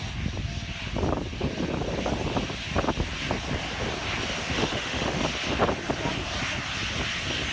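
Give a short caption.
Jet engines of an Airbus A320 running as it rolls along the runway, a loud, gusty rumble.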